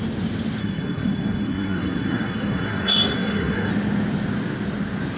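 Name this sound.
traffic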